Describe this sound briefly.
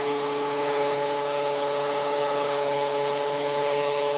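Hyundai HYBV2600X leaf blower's 26cc air-cooled two-stroke petrol engine running at steady high revs, blowing air out through the tube.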